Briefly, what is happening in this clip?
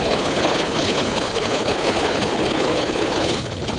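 Motorcycle engine running steadily under way, mixed with wind noise on the microphone.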